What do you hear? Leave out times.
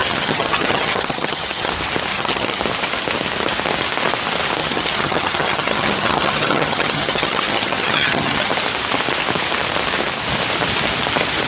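Steady rain falling in the forest, with many close drops ticking on leaves and ground.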